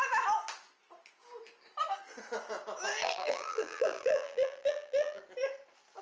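Several people laughing hard together, in bursts of short repeated pulses.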